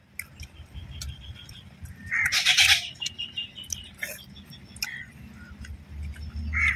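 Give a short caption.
Birds chirping faintly in the background, with quiet clicks of people eating by hand from banana leaves.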